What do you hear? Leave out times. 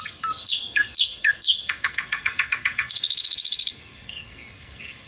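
Common nightingale singing: phrases of sharp repeated notes and clear whistles, several of them running into a fast, dry rattling trill, with short pauses between phrases.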